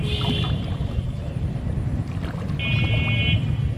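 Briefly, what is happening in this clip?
River water moving around a person wading waist-deep, over a low steady rumble.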